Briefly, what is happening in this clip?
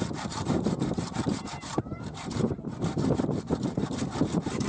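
Handsaw cutting through bamboo with quick back-and-forth strokes.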